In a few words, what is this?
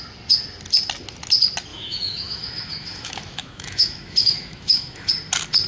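dough press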